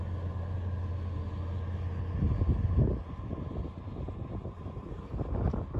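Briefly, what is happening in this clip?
Bobcat S570 skid-steer loader's diesel engine running steadily as it pushes snow.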